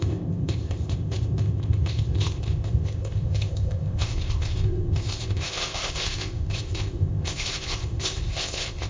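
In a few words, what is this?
plastic wrapper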